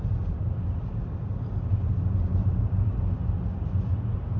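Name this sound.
car interior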